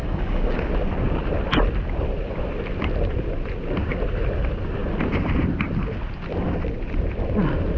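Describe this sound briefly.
Mountain bike riding down a dirt trail, heard through an action camera: wind buffeting the microphone over the rolling noise of the tyres, with frequent sharp clatters and knocks from the bike over rough ground.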